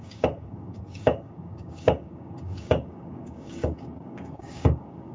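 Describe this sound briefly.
Cleaver slicing a celtuce (stem lettuce) stalk on a plastic cutting board.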